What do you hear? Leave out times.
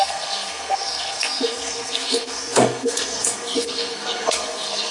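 Sharp clicks and knocks of G-Shock resin watches being picked up and set down on a tabletop.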